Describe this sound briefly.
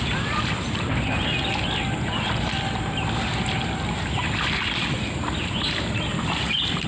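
Water sloshing and splashing as someone wades knee-deep through a rain-flooded rice paddy, with birds chirping now and then.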